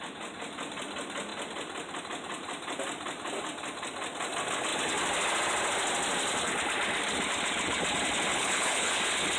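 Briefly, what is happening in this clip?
Dodge Ram's 5.7 Hemi V8 running with a rapid knocking from bad connecting-rod and crankshaft bearings.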